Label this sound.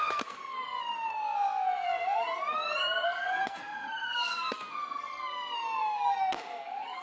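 fire engine siren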